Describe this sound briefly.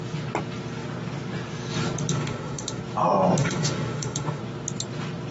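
Computer mouse clicks.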